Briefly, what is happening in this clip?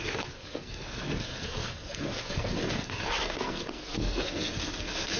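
Three-week-old piglets moving about in a straw-bedded pen: rustling straw and scattered small pig sounds.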